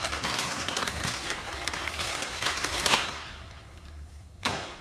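Clear plastic zip-top bag crinkling as it is handled for about three seconds, then a single knock near the end.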